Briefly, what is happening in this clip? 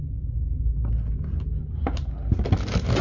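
Cardboard appliance boxes being handled and shifted on a surface: a few light knocks.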